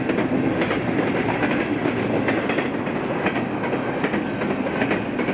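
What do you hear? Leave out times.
Double-stack intermodal container cars rolling past: a steady rumble of steel wheels on rail with a continuous clickety-clack of wheels over the rail joints.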